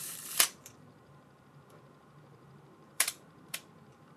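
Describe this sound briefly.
Hasselblad 903SWC medium-format camera being operated by hand: a series of sharp mechanical clicks.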